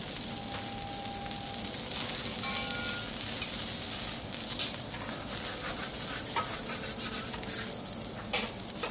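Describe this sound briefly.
A thick Akita beef steak sizzling steadily on a hot steel teppanyaki griddle.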